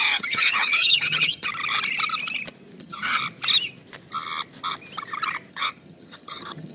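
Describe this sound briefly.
Rainbow lorikeets fighting, screeching and squawking in harsh, shrill bursts broken by short pauses.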